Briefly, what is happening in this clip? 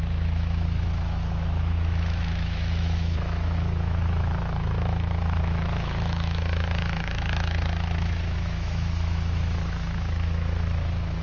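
Helicopter flying sound: a steady low rotor drone that pulses evenly, with a rushing noise above it that swells and fades now and then.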